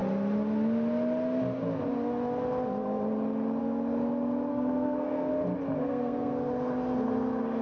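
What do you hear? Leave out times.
Two standing-start drag runs, each with a Porsche 911 GT2's twin-turbo flat-six on a QuickSilver exhaust and a rival car accelerating hard side by side. The revs climb and drop back at each upshift, about four shifts per run. The first run is against a Nissan GT-R.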